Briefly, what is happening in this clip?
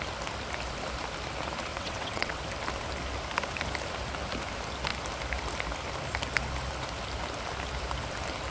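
Steady rain, with many separate drops landing as sharp ticks over an even hiss.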